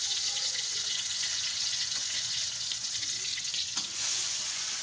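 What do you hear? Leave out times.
Chopped aromatics hitting hot oil in a wok and sizzling loudly at once.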